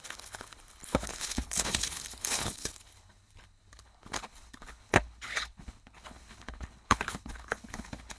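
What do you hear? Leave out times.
Small cardboard box and plastic packaging being torn open and handled.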